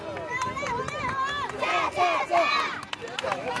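Young children's voices shouting and chattering over one another, with a loud burst of several voices together about two seconds in.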